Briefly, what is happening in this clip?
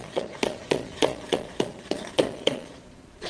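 Steel spoon beating gram-flour batter in a plastic bowl.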